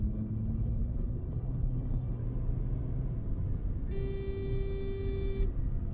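Car driving in traffic with steady engine and road noise, and a single car horn blast about four seconds in, held for about a second and a half.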